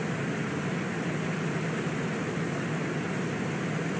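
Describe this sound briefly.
Steady rush of a fast-flowing river, an even noise that does not change, with a low steady hum beneath it.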